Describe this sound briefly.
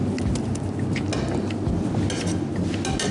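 A perforated metal spoon pressing and smoothing rice in a large pot, clinking several times against the pot in short sharp clicks.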